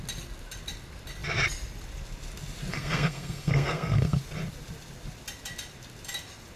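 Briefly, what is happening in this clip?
Metal spatulas clicking and scraping on a teppanyaki griddle as fried rice cooks.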